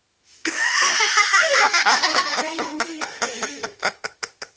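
Loud, hearty human laughter breaking out about half a second in, then trailing off into a string of short, breathy laughs near the end.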